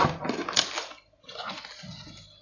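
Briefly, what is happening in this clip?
Torn cardboard packing pieces rustling and crunching as hands rummage through them, in several irregular short crunches.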